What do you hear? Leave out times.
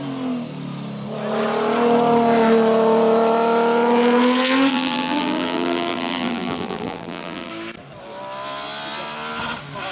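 Group CN sports-prototype race car engines at full throttle, revving high and changing up through the gears, the pitch rising and falling as the cars sweep past.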